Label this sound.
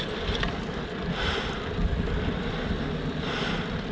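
breathing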